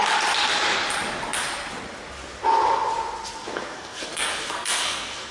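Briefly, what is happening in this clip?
Celluloid table tennis ball clicking off the table and paddles.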